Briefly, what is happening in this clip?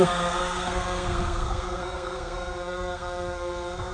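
DJI Phantom 4 quadcopter hovering close by, its propellers giving a steady hum of several even tones, with gusts of wind rumbling on the microphone.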